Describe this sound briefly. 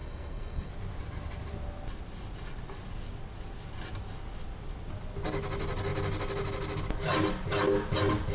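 Charcoal pencil scratching and rubbing on medium-surface drawing paper in spells of quick back-and-forth strokes.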